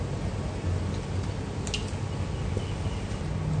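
A quiet room with one small click about halfway through, as a paintbrush digs hardened acrylic paint out of its container.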